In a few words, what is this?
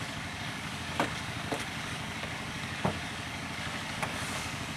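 clicks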